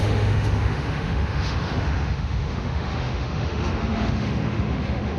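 Jet aircraft engines running as a plane moves along the runway: a steady, even roar without breaks.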